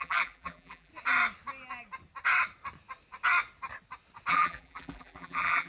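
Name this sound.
animal call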